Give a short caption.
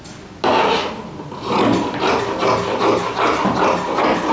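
Fabric shears cutting along a marked line through folded Ankara wax-print fabric on a cutting table.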